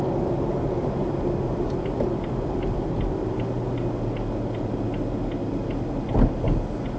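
Car cabin road noise, a steady low rumble as the car slows. From about one and a half seconds in, a turn-signal indicator clicks evenly, about two and a half times a second. Two dull thumps come close together past the middle.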